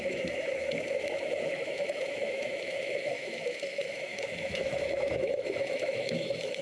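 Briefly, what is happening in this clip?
Water rushing and gurgling steadily, with a constant hum.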